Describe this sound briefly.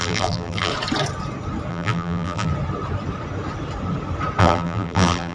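Melted butter being added by the tablespoon to a bowl of yeast mixture, with faint liquid splashing and a few sharp clinks or knocks.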